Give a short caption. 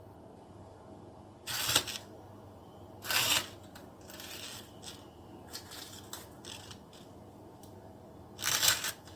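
Kitchen knife cutting through dry ladyfinger biscuits down onto a plastic cutting board.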